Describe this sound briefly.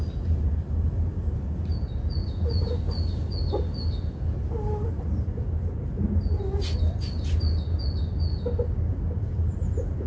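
Chickens in a pen.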